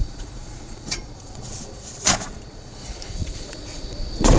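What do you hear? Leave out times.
Knocks and thumps of luggage being loaded into a car.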